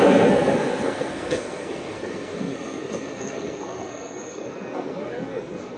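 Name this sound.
train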